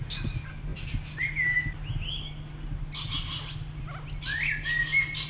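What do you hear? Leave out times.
Backyard birds chirping and calling.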